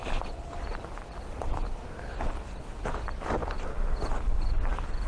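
Irregular footsteps scuffing over stony, gravelly ground, with the heaviest steps about two-thirds of the way through, over a steady low rumble.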